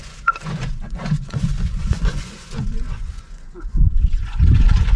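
Water poured from a plastic jerrycan into a plastic ewer, gurgling, louder from about four seconds in.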